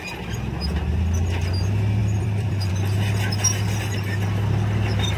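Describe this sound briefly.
Diesel engine of a 5-ton dump truck running and revving up in long stretches as it works the hydraulic hoist to tip a load of soil.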